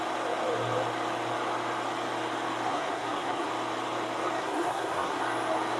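VEVOR 13-inch benchtop thickness planer running steadily with no board in the cutterhead: a constant motor whine and whir with a few held tones.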